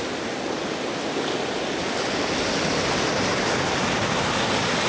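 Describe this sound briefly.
Ocean surf breaking and washing up the beach: a steady rush that swells and eases as the waves come in.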